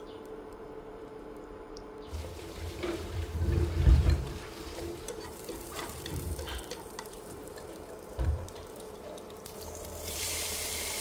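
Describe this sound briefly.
Sliced beef and shallots frying in oil in a frying pan.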